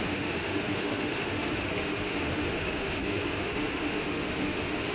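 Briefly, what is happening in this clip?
Heavy downpour with small hail: a dense, steady clatter of drops and hailstones on the platform and roofing, over a steady low hum.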